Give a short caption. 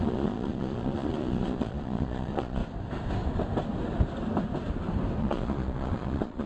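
Parabat Express passenger train running at speed, heard from a carriage window: a steady rumble of wheels on rails with frequent small clicks.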